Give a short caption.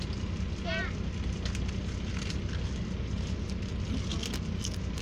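Bus engine running with a steady low drone, heard from inside the passenger cabin, with faint voices of other passengers now and then.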